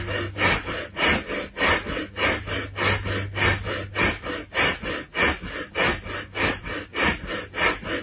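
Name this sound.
breathing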